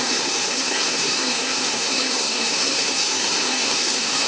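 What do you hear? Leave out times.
OXO Brew conical burr coffee grinder grinding coffee beans.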